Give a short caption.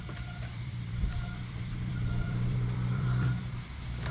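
A steady low mechanical hum, like a running motor.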